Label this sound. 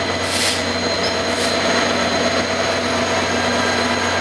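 diesel locomotive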